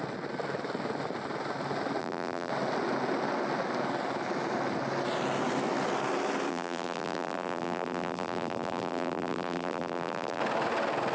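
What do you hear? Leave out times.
Airbus helicopter in flight, its turbine and rotor running loud and steady, with a continuous whine over the rotor noise.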